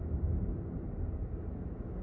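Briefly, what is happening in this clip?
Road and engine noise heard from inside a moving car's cabin.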